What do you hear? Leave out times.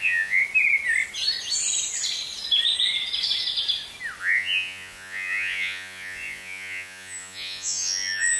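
Several birds singing and chirping continuously, many short high calls with rising and falling notes overlapping one another.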